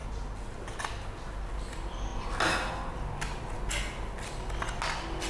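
Foil lure sachets and a plastic trap box being handled on a table, giving a few scattered sharp clicks and crinkles, the loudest about two seconds in.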